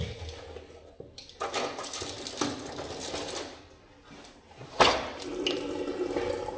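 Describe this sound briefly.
Water running from a tap into a washbasin in two runs.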